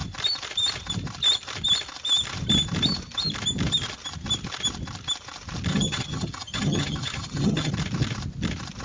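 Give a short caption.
Bald eagles calling during mating.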